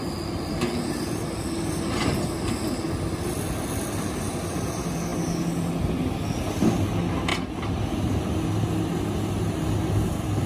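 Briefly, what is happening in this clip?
Kobelco hydraulic excavator's diesel engine running steadily under working load as it digs and loads, with a few sharp knocks of rock and soil against the bucket or the dump truck's bed.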